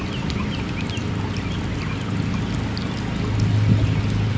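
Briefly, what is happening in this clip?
Steady stream of water pouring into a pool from a solar heater's return outlet, driven by a 12-volt bilge pump.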